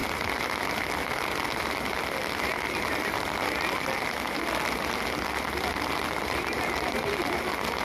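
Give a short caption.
Steady rain falling, a dense continuous patter of drops close to the microphone.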